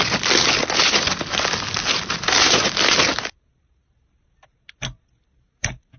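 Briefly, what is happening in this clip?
Hands kneading and stretching slime, making dense crackling and crinkling with many fine pops.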